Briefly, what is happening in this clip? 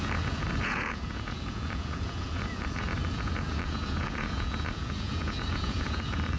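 Toyota Supra's engine running under way with road noise, heard from inside the cabin.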